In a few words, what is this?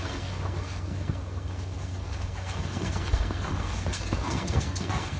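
handling noise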